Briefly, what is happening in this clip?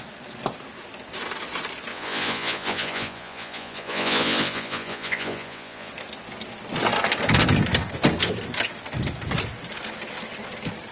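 Water pattering and splashing as melting frost and loose ice are broken off and pulled by hand from a one-door fridge's freezer compartment during defrosting, with small clicks and knocks of ice throughout.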